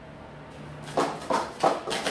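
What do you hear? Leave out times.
Plastic sport-stacking cups (Speed Stacks PS2X gold) clattering on a stacking mat in a quick 3-3-3 stack.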